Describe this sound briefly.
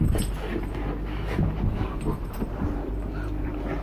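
Two bull terriers play-wrestling on carpet: the dogs' breathing and scuffling.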